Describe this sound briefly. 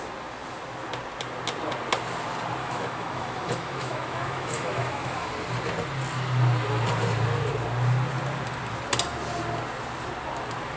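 Small clicks and taps of a thin metal pick, a screwdriver and the tablet's plastic and metal parts being handled on a silicone repair mat.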